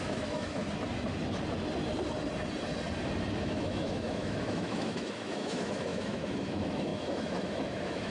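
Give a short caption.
Freight cars of a Norfolk Southern manifest train (covered hoppers, a tank car, gondolas) rolling past close by: a steady rumble and clatter of steel wheels on the rails.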